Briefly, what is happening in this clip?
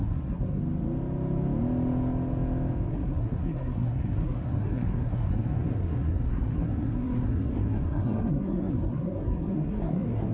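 Mercedes-AMG GT S 4.0-litre twin-turbo V8 heard from inside the cabin while driving at speed.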